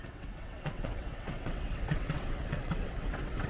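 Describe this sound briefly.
Railroad passenger coaches rolling past at trackside, a steady rumble of steel wheels on rail.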